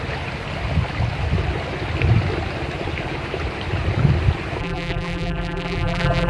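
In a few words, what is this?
river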